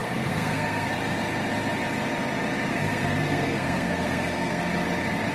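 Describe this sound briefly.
Electric swivelling tow bar of a BMW X3 swinging out from under the rear bumper, its drive motor running with a steady, even hum.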